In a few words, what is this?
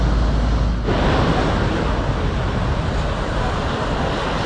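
wind and surf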